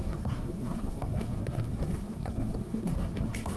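Stylus tapping and clicking on a tablet screen while drawing, in irregular short taps a few times a second, over a low steady background rumble.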